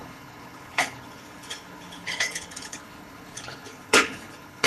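Stainless steel pressure cooker handled on a gas hob: a metal knock as the pot is set on the grate, a few light clinks, then two sharp clacks near the end as the lid is lowered onto the rim.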